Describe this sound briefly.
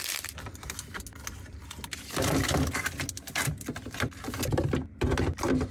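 Snack packaging being handled: plastic wrappers crinkling and tearing, with many clicks, knocks and thunks of items and plastic containers being set down.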